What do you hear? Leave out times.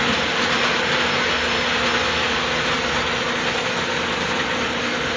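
Electric model trains running around an oval layout: a steady buzzing hum of the small motors with the whir of wheels rolling on the track.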